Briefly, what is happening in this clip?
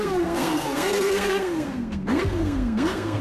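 A vehicle engine, motorcycle-like, revving up and down over and over, its pitch rising and falling irregularly.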